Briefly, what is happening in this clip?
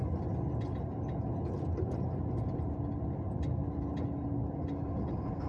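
A semi-truck's diesel engine running steadily under road and tyre noise, heard inside the cab at cruising speed, with a steady low hum and frequent small clicks and rattles.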